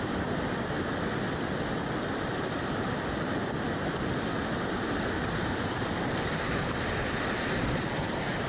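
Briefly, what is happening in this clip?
Rushing whitewater of a river rapid.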